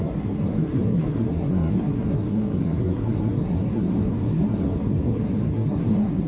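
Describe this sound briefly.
Airliner cabin noise on the runway: a loud steady rumble of the aircraft's engines and rolling airframe.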